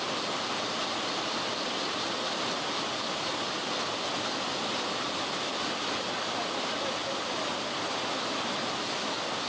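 Rocky stream cascading over boulders in small falls: a steady, unbroken rush of water.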